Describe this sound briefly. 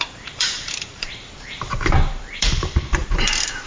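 Hand ratchet wrench clicking in short, irregular bursts while a 14 mm idler-pulley bolt is loosened on a Honda 3.5L V6 timing-belt front.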